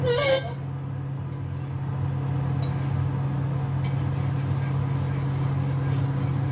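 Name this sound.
induction cooktop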